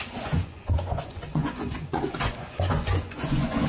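Cardboard box flaps and crumpled packing paper being pulled open by hand: a string of short rustles and knocks, about one every half second to second.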